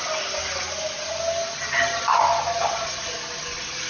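Shredded chicken sizzling in a frying pan with oil and a sautéed garlic and coriander paste: a steady high hiss.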